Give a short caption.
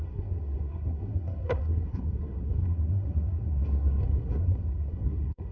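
Car driving slowly along a snow-covered road, heard from inside the cabin: a steady low rumble of engine and tyres, with a few faint short ticks.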